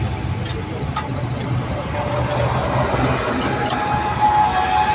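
Spanner clinking against the bolts of a Leyland truck's clutch pressure plate: a few sharp metal taps, one about a second in and another near four seconds, over a steady low rumble of engine noise.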